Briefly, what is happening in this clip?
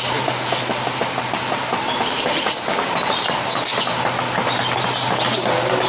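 Footsteps on cobblestone paving, a run of small irregular clicks, with a few birds chirping.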